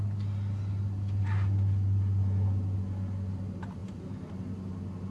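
Steady low hum of a fan or motor that grows somewhat quieter in the second half, with a faint short rustle of spice shaken from a jar and a light click of the jar.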